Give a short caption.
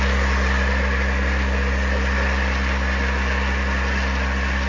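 Vibratory bowl feeder running: a steady low electromagnetic drive hum under a continuous rattle of white plastic tubular parts sliding and clattering along the bowl's spiral track.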